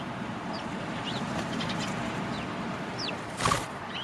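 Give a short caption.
House sparrows chirping: short, high chirps scattered through, over a steady background hiss.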